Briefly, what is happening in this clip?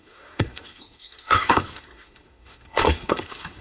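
Axe chopping firewood.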